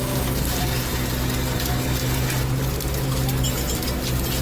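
A purse seiner's engine and hydraulic net-hauling power block run steadily with a low, even hum. Scattered light clicks, taps and splashes come from the wet net and corks being hauled aboard.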